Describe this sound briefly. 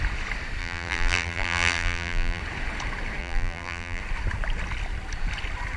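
Ocean surf sloshing and lapping right at the camera's microphone.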